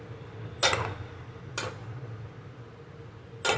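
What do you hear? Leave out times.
A steel spoon clinking and scraping against the side of a metal pot as cooked rice is stirred and broken up: about six short, sharp clinks at uneven intervals, with soft scraping between them.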